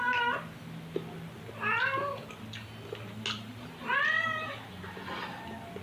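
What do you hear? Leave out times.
Domestic cat meowing repeatedly.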